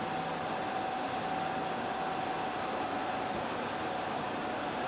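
CNC lathe turning a spinning metal workpiece under flood coolant: a steady hiss of coolant spray and machining noise, with two steady whine tones, one mid-pitched and one high.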